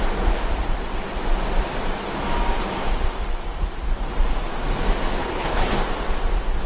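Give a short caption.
Steady rushing noise with a constant low hum from the amplifier test bench while a pair of strapped amplifiers is driven on an amp dyno.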